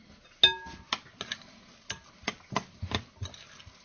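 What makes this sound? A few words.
spoon and bowl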